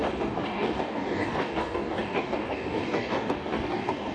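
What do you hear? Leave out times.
LHB passenger coaches passing close by at speed, their steel wheels clattering rapidly and steadily over rail joints.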